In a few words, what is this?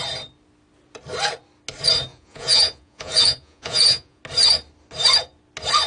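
file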